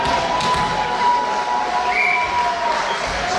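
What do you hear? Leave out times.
Volleyball play echoing in a sports hall: the ball smacking off hands and floor again and again, sneakers squeaking on the court, and a steady hum of players' and spectators' voices.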